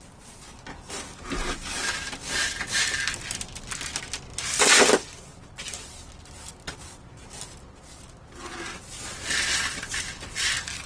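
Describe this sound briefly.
Hand brush sweeping shattered glass into a plastic dustpan on a hard floor: uneven bursts of scraping and gritty clinking.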